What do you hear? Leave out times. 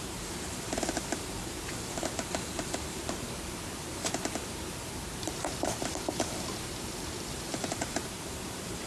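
Keypad buttons on an Autel MaxiDiag Elite MD702 handheld scan tool clicking as its menus are scrolled. There are a few scattered presses.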